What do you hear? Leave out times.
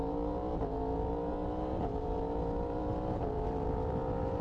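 Yamaha R1 sport bike's inline-four engine accelerating hard.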